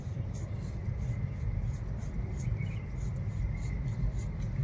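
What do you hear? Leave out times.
Paintbrush bristles stroking and dabbing on the rough outside of a cement planter pot.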